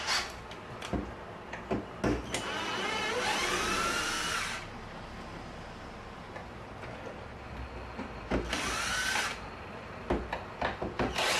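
Electric screwdriver with a T15 Torx bit whirring in three short runs, its pitch rising as the motor spins up, backing out Torx screws from a vacuum cleaner's plastic housing. A sharp click comes just before the first run, and a few lighter clicks come before the last.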